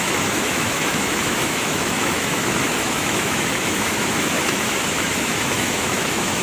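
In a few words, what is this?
rain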